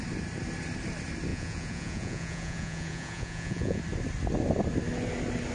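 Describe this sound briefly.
A 1960s Cadillac hearse's V8 engine running low and steady as the car creeps past at walking pace.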